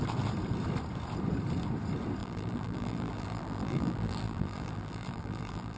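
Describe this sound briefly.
Wind and road vibration on the microphone of a handlebar-mounted camera on a moving bicycle.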